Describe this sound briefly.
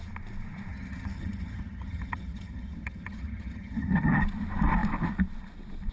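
Skis hissing and scraping over snow while skiing downhill, with wind rushing over the pole-mounted camera's microphone and scattered clicks.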